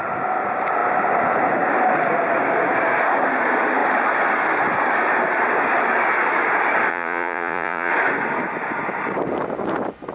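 An EuroCity passenger train hauled by a Siemens Taurus (EU44 Husarz) electric locomotive passing at speed: a loud, steady rush of wheels on rails and passing coaches with a faint steady whine through it. The sound cuts off suddenly near the end.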